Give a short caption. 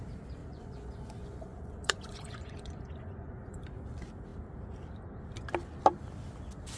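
Handling noises as bird seed and a plastic water bottle are set down among rocks: scattered small clicks and taps and brief rustles.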